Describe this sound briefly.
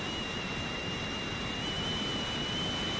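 Parrot Disco drone's electric motor and rear pusher propeller running at low cruise throttle in flight, a steady high whine over a constant rush of wind past the airframe and microphone.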